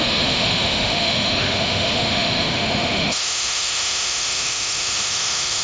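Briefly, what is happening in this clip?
Steam hissing from the Romney, Hythe and Dymchurch Railway's 15-inch gauge steam locomotive Northern Chief as it stands on the turntable. The hiss changes abruptly in loudness and tone several times.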